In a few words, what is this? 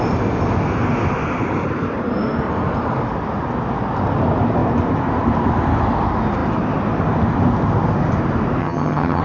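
road traffic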